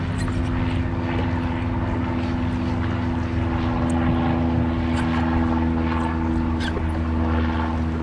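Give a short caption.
A steady engine drone: a low hum with several even overtones, held at one pitch, with a few faint clicks over it.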